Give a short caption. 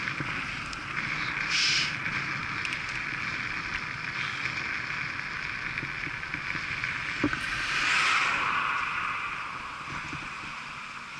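Steady wind rush over the camera microphone and road noise from a bicycle ridden at about 20 mph, with a few brief louder surges.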